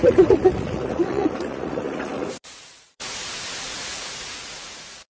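Shallow river water rushing over rocks around wading feet, with a few brief voices. About halfway through the sound cuts off, and a hissing TV-static effect runs for about two seconds, then stops.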